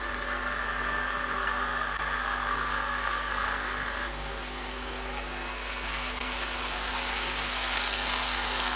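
OO-gauge model InterCity 125 (HST) train running on the layout: a small electric motor's whine and the wheels running along the track. The steady whine cuts off abruptly about halfway through, and a hissing running noise builds up after it.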